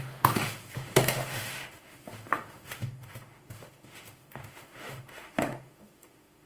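Metal spoon stirring oiled, seasoned potato slices in a plastic bowl: irregular scrapes and clicks of the spoon against the bowl and the slices, thinning out near the end.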